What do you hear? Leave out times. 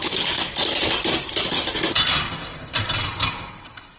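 Beyblade Burst spinning tops clattering against each other and the walls of a clear plastic stadium: rapid clicks and knocks.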